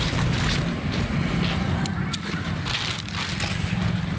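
Nylon rucksack straps and plastic buckles being handled, with a few short sharp clicks around the middle, over a steady low rumble and hiss.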